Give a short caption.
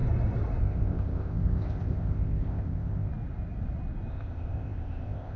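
Open-air city street ambience.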